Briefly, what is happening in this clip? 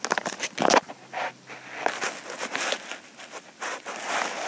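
Scratchy rustling and crackling of a hand and a cat's fur rubbing close to the microphone, with several sharp clicks.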